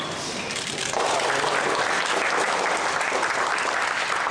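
A crowd applauding, growing louder about a second in and then holding steady.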